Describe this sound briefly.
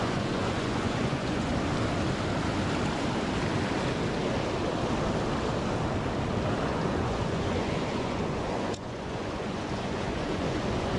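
Fast-flowing, muddy river water rushing over shallow rapids close by: a loud, steady rush.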